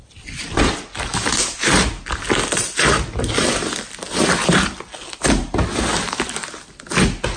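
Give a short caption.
Hands squeezing and kneading a large lump of glossy slime mixed with clay and glitter, giving dense wet crackling and popping as trapped air pockets burst. It comes in bouts with short pauses.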